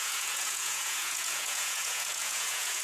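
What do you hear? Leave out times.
N-gauge TOMIX model electric train (223 series 5000 Marine Liner set) running along the track: a steady, high-pitched rattling hiss of small wheels and motor, with fine rapid clicking.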